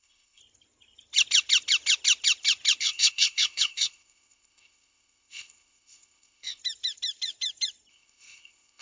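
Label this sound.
parrot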